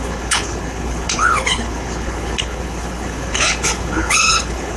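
Indian ringneck parakeet giving a string of short, high-pitched chirps and squawks, about five calls with a few sharp clicks between them.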